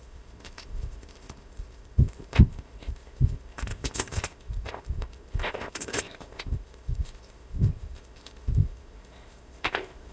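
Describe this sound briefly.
Irregular metallic clicks, clinks and knocks as a small screwdriver and fingers work on the metal housing and circuit board of a disassembled encoder.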